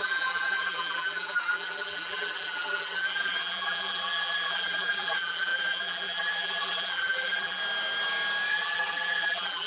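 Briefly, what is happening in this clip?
Makita cordless portable bandsaw running and cutting thin steel box section: a steady high whine that wavers slightly as the blade works.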